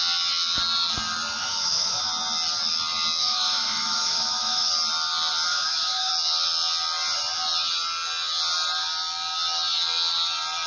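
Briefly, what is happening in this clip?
Corded electric hair clippers buzzing steadily as they shave a man's head down.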